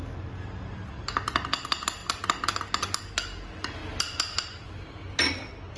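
A small ceramic bowl knocked quickly and repeatedly against a plastic sieve over a glass mixing bowl to shake flour out, a rapid run of light ringing taps. One sharper clink follows near the end.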